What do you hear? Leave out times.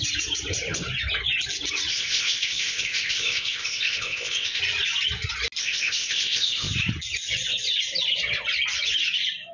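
A flock of budgerigars chattering and chirping all at once, a dense, continuous warble of many birds, with occasional low thumps beneath and a few brief dips in the chatter.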